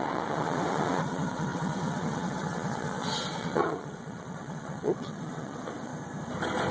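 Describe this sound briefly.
Clark forklift engine running under load while carrying a heavy power hammer.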